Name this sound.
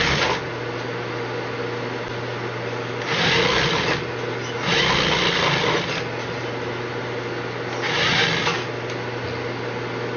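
sewing machine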